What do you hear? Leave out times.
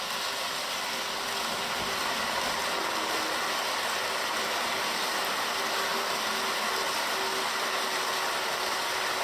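HO scale model diesel locomotives, a long lashup of powered CP Rail units, running past on sectional track: a steady whirring hiss of small electric motors, gears and wheels on the rails, with a faint on-and-off whine.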